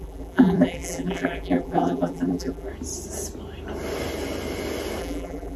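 A woman's quiet, half-whispered voice for a few seconds, then one long audible exhale of about a second and a half: the slow out-breath of a yoga belly-breathing exercise.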